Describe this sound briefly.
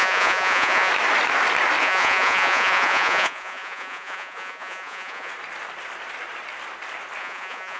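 Audience applauding.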